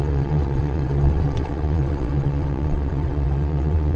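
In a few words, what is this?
car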